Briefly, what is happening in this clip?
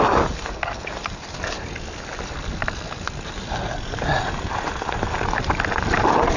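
Mountain bike riding down a dirt forest trail: tyres rolling over the ground and the bike rattling and clicking over bumps.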